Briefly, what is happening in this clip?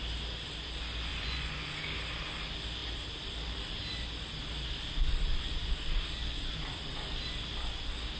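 Steady night chorus of insects and frogs: a continuous high-pitched shrill with faint repeated chirps.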